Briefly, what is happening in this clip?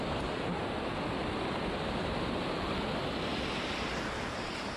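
Ocean surf breaking and foam washing up a sandy beach; the rushing swells and eases several times as the waves come in.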